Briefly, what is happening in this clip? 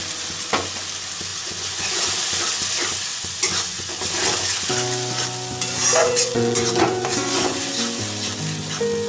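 Spice paste sizzling in hot oil in a metal kadai, being stirred and scraped with a flat metal spatula, with scattered sharp clicks of the spatula against the pan. The paste is being fried down (kosha).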